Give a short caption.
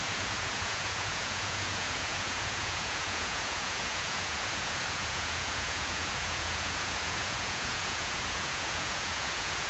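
Water pouring down a concrete weir spillway into the pool below, a steady rush of white noise.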